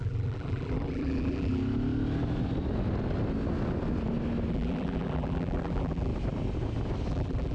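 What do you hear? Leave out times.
Benelli TRK 702 motorcycle's parallel-twin engine running under way on a winding road. Its note rises and falls several times as the rider rolls off for bends and accelerates out of them.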